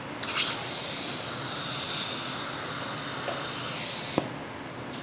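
Dental contra-angle handpiece running at the implant site with a steady hiss for about four seconds, then cutting off with a brief click.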